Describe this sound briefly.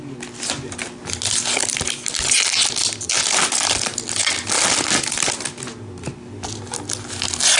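Foil wrappers of Topps Star Wars Galactic Files trading-card packs being torn open and crumpled by hand.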